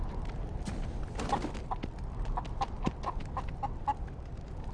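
A hen clucking in a short series of notes, about three a second, from a little over a second in until about four seconds in.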